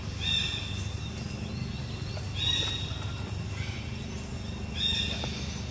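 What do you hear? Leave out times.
Long-tailed macaque calling: short high squeals repeated in runs of two to four, over a steady low rumble.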